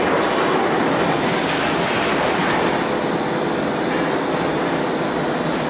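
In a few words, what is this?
subway train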